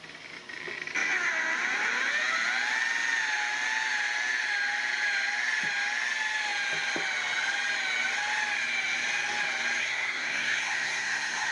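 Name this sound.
polisher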